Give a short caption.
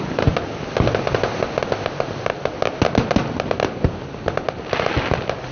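Fireworks display.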